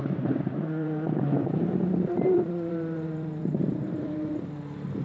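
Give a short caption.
The peripheral-ported 13B two-rotor rotary engine of a Mazda RX-7 Group B rally car, driven hard on track. Its pitch repeatedly climbs and drops as it revs up through the gears and comes off the throttle for corners.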